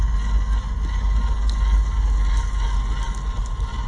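WPL B-36 6x6 RC truck crawling over wood-chip mulch: a faint steady whine from its electric motor and gearbox and light crackles from the chips under its tyres, beneath a steady low rumble of wind on the microphone.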